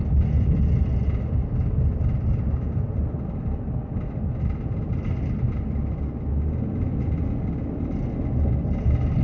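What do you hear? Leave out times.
Car driving at low speed, heard from inside the cabin.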